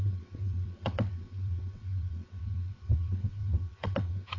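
A few sharp clicks in close pairs, about half a second in and again about three and a half seconds in, over a low hum that swells and fades in a slow, regular pulse.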